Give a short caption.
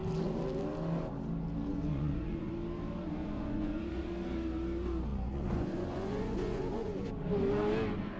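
Off-road race truck and buggy engines revving hard, their pitch rising and falling over and over as they accelerate.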